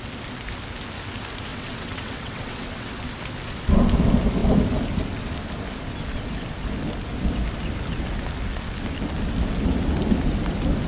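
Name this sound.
thunderstorm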